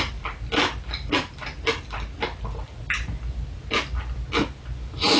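A person chewing a mouthful of pork and blood-sausage soup: soft, irregular wet mouth clicks and smacks. A short, louder breath comes near the end.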